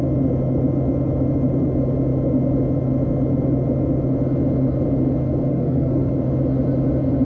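Steady low drone of a KT-1B Wongbee turboprop trainer's engine and propeller in flight, a constant hum with no change in pitch, heard through the aircraft's radio audio.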